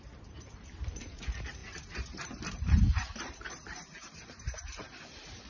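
Dachshunds playing rough on a lawn: scuffling, patter and small dog noises, with a low thump about two and a half seconds in.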